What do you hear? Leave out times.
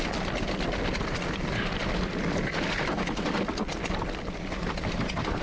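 Norco Torrent hardtail mountain bike rattling down a rough, rocky gravel road: tyres crunching over stones, with a steady stream of knocks and clatters from the frame and chain.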